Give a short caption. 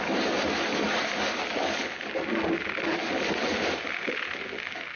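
A knock.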